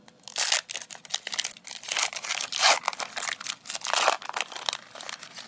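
Foil wrapper of a Panini Score 2020 NFL trading-card pack crinkling as it is torn and peeled open, an irregular run of crackles that stops shortly before the end.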